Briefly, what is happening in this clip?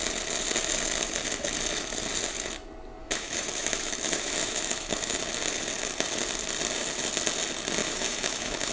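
Sasuke MIG welder running in gasless mode, its arc crackling and sputtering steadily as one continuous weld bead is laid.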